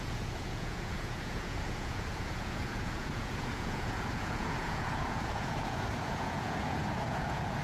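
Steady rushing of the river's falls and rapids below the trail, growing a little louder about halfway through.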